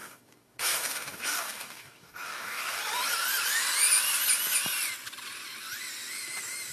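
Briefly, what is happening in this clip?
Electric motor of a Traxxas Stampede RC truck on a 3S LiPo, whining in repeated throttle bursts with short pauses between; the pitch climbs as it speeds up.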